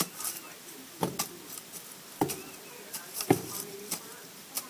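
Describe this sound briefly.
Pet rabbit moving about in hay and wood-shaving cage bedding: faint rustling with irregular light taps and knocks.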